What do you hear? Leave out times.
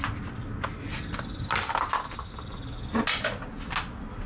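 Scattered light clicks and knocks of a hand handling a plastic engine-bay cover panel, about half a dozen.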